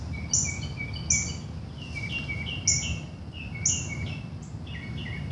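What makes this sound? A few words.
cardinal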